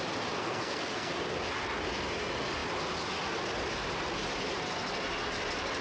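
Mine-train roller coaster running along its track, a steady rumble and clatter of its wheels on the rails.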